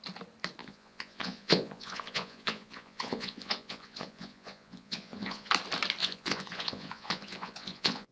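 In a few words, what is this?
slime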